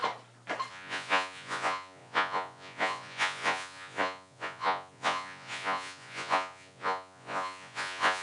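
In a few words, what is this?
hockey stick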